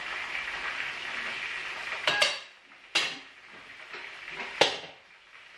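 Red enamelled cooking pot and lid clanking as they are handled and set down: three sharp clanks, about two, three and four and a half seconds in, the last the loudest. A steady hiss underneath stops after the first clank.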